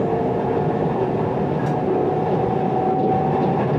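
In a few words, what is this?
electric train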